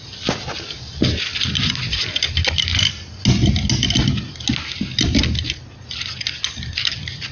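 Hand-held cable insulation chamfer tool being handled and fitted onto a cable end: irregular metal clicks, rattles and short scrapes in uneven bursts, stopping about a second before the end.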